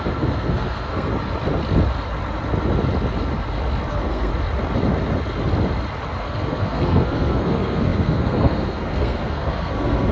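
A John Deere 9520T tracked tractor's diesel engine idling steadily, under an uneven low rumble that comes and goes.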